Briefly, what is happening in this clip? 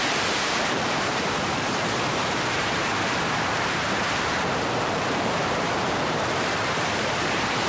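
Steady, even rushing noise aboard a helicopter in flight, with no distinct rotor beat standing out.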